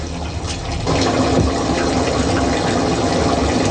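Food frying in a pan of hot oil: a steady sizzling and bubbling that gets louder about a second in.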